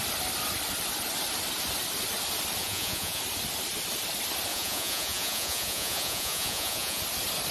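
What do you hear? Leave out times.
Waterfall rushing steadily.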